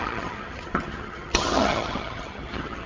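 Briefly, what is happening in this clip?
Tennis rally.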